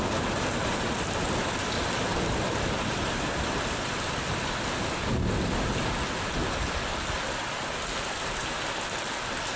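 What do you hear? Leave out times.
Heavy rain pouring steadily onto a street.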